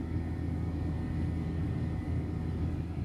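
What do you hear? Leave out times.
Boeing 737-700 cabin noise in the climb: a steady, unbroken drone of the CFM56-7B engines and rushing air, heard from inside the cabin, with a strong low hum and a few fainter steady higher tones.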